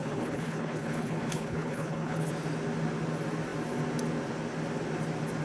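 Steady mechanical hum of shop machinery, a constant low drone with a few faint clicks.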